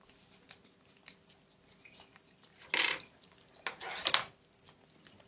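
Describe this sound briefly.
Javan (long-tailed) macaque eating soft food from a plastic bowl: irregular wet chewing and mouth noises with clicks of a plastic spoon on the bowl.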